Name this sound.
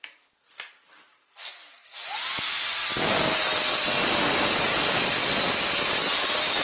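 power tool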